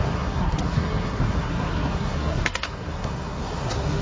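Dining-room ambience with a steady low rumble and a few light clicks of tableware, a small cluster of them about two and a half seconds in.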